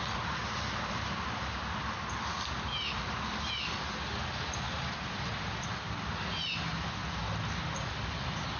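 A few short bird chirps, each a quick falling note, about two and a half, three and a half and six and a half seconds in, over a steady low background rumble.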